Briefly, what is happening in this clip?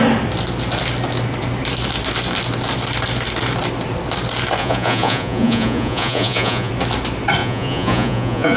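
A metal fork clinking against a glass plate while mixing instant noodles with their sauce.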